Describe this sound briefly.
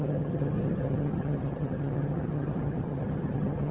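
A car driving on a paved highway, heard from inside the cabin: a steady rumble of road and engine noise.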